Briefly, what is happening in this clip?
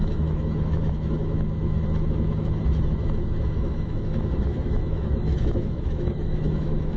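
Scania K410 coach's rear-mounted six-cylinder diesel engine running steadily under way.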